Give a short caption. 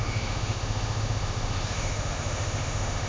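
Hot air rework gun blowing over a circuit board.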